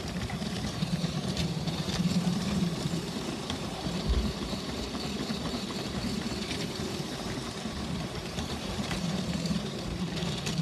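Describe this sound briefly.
A Lego electric toy train's motor whirring and its wheels rolling on plastic track, heard from on board the train.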